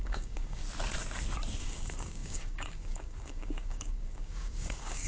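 A person chewing a mouthful of vegan empanada close to a clip-on microphone: soft crunching and wet mouth clicks, with a sharper click about half a second in and another near the end.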